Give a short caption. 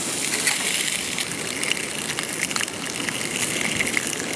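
Wood fire under a mini Dutch oven, crackling and hissing steadily with many small pops; the fire beneath the oven is burning strongly, which the baker suspects is too hot.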